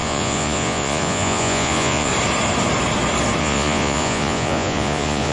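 Steady city street traffic noise: cars, taxis and a bus running along a busy avenue, an even, unbroken rumble and hiss.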